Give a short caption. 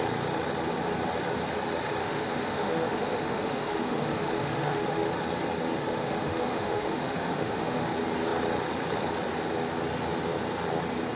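AgustaWestland AW169 helicopter running on the ground before lift-off: its twin turboshaft engines give a steady whine over the noise of the turning rotor, holding an even pitch and loudness throughout.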